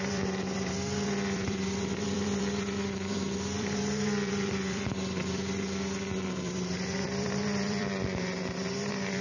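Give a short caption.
STIHL FS200 two-stroke brush cutter running steadily at high revs, its line trimmer head cutting grass. The engine pitch wavers slightly as the head is swept to and fro.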